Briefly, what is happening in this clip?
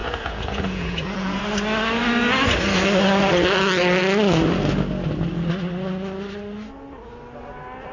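2020 World Rally Cars at rally pace, a Hyundai i20 Coupe WRC first, their 1.6-litre turbocharged four-cylinder engines revving hard and dropping in pitch at each gear change, with a few sharp pops.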